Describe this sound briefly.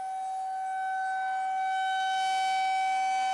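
Federal Signal 2001-SRNB rotating siren sounding a steady single-tone alert.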